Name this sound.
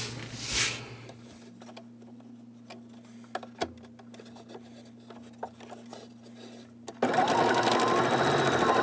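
sewing machine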